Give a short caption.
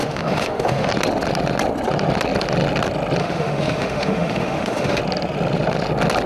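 Mountain bike being ridden along a trail and over a wooden plank boardwalk: a steady rolling rumble of the tyres, with frequent sharp clicks and knocks as the bike rattles over the boards.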